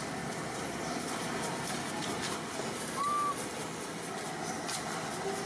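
Steady low background noise, broken about three seconds in by a single short animal call, one brief tone that rises and falls.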